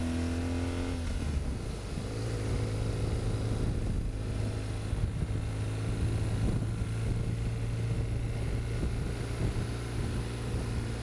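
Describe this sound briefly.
Motorcycle engine running at road speed under a rush of wind noise.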